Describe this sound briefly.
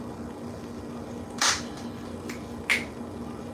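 A few short, sharp clicks.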